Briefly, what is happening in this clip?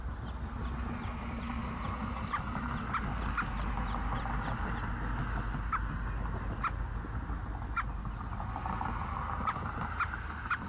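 About a dozen short, sharp clicks or chucks at irregular intervals over a steady hiss and low hum. They are picked up by a webcam microphone right at an American robin nest as the adult feeds the nestlings.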